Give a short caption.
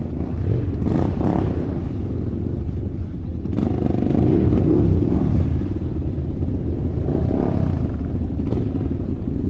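Toy RC rock crawler's small electric motor and gearbox running steadily as it crawls over grass and dirt, with a few short knocks along the way.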